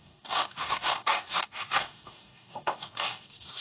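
Scissors cutting through a sheet of grey construction paper in a series of short, irregular snips.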